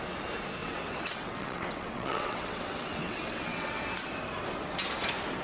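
Car assembly line machinery noise: a steady rumble with a few brief sharp hisses.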